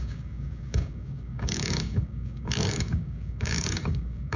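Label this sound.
ratchet wrench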